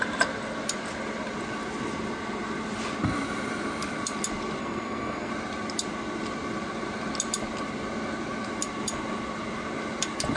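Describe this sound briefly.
Scattered light metal clinks as a filter-cap wrench socket and ratchet are fitted onto an oil filter housing cap, over the steady hum of a Honeywell space heater's fan.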